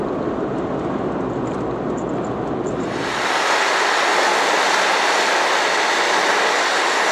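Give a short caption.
Steady road and engine noise inside a kei van at expressway speed, with a low rumble.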